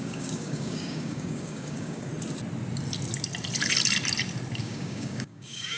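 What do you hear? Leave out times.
Bamboo matcha whisk swishing through tea in a ceramic bowl.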